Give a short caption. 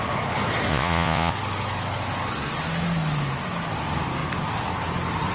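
Busy city road traffic: cars and minibuses driving past, with the steady noise of engines and tyres. Later on, one engine revs up and falls back briefly.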